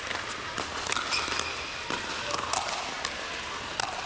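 A ball bouncing on a hard court, heard as irregular sharp knocks over a hubbub of voices.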